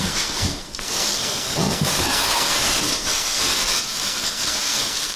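Plastic bag rustling and crinkling as it is rummaged through and opened to pull toys out of a packed box.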